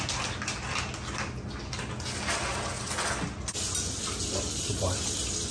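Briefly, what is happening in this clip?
A dog eating dry kibble from a plastic bowl.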